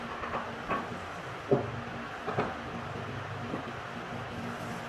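Scattered light knocks and taps from a wooden trammel strip, pivoting on a nail, being swung and handled over a wooden board, the sharpest knock about one and a half seconds in, over a steady low hum.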